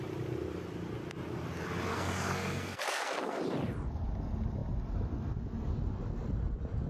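Wind rushing over the handheld phone's microphone while riding a road bike at about 36 km/h. A motor vehicle's engine hum mixes in over the first three seconds, then the sound changes abruptly about three seconds in.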